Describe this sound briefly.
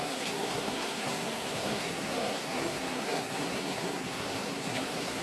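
Rain falling on corrugated metal roofing, a steady hiss with a few light ticks.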